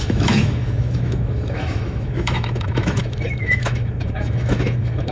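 Small flathead screwdriver prying at a glued plastic tweeter back plate: scattered light clicks and scrapes of plastic, the loudest about half a second in, over a steady low hum.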